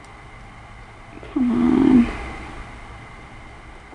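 A woman's short, low hum, falling slightly in pitch, about one and a half seconds in; otherwise faint room hiss.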